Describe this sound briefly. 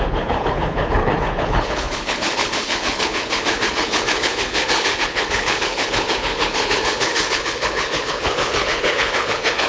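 Southern Pacific No. 18, a 3-ft narrow-gauge oil-burning 4-6-0 steam locomotive, hauling a train of passenger coaches: steady steam exhaust and hiss with the wheels clacking over the rail joints.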